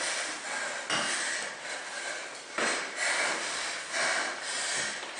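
A woman breathing hard and fast through an exercise set, picked up close on a microphone clipped to her top, with rubbing from the mic against her clothing. Quick breaths, about one a second.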